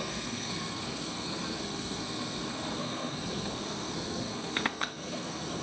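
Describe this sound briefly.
Steady whooshing noise of running workshop machinery.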